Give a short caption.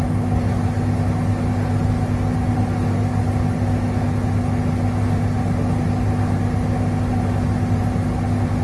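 Indesit IDC8T3B tumble dryer running: a steady, even hum from the drum motor and fan.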